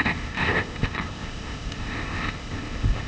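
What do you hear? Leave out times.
Scattered faint clicks, knocks and rustles of fishing tackle and rod being handled aboard a small boat, over a low steady rumble.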